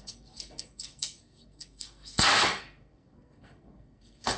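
Flint spark lighter struck repeatedly at the tip of an oxy-fuel brazing torch to light it: a run of sharp clicks, then a loud short rush of gas about two and a half seconds in, and another short burst near the end.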